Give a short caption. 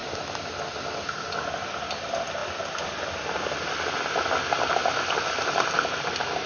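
Sliced vegetables deep-frying in a pot of hot oil: a steady sizzle with scattered small pops, mixed with the bubbling of a pot of rice boiling alongside.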